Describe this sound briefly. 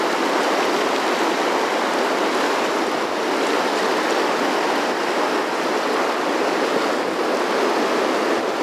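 Whitewater river rapids rushing over boulders at close range, a loud, steady rush of water.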